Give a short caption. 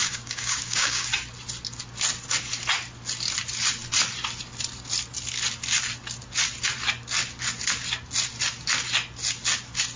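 Kitchen knife shredding a head of green cabbage on a cutting board.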